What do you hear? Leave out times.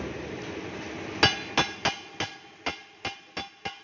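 LPG cylinder circumferential seam welding machine running with a steady mechanical noise as it turns the cylinder, with a few knocks.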